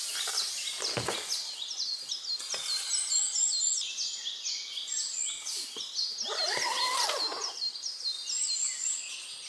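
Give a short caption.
Several wild birds singing in woodland, with repeated high chirps and short rapid trills over faint outdoor ambience.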